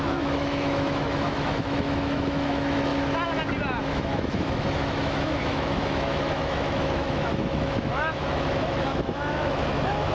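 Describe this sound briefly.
Ferry's engine running steadily, with the hiss of water and wind passing the boat.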